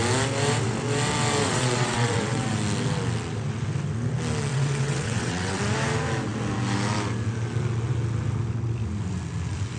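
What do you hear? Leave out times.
Demolition-derby trucks and SUVs running and revving, with a few crashes.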